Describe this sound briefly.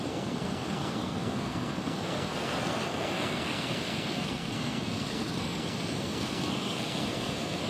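Ocean surf breaking and washing up a sandy beach, mixed with wind buffeting the microphone.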